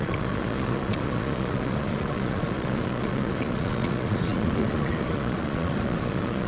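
Scattered small clicks and light metal ticks from a C-clamp being handled and screwed tight onto a lure mold, with the sharpest click about a second in and another about four seconds in, followed by a brief hiss. A steady hum runs underneath.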